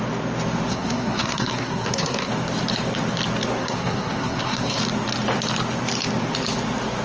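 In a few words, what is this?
handling noise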